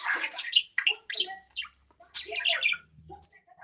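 Budgerigar chattering: a quick run of short, scratchy chirps and warbles, with a brief high squeak about three and a half seconds in.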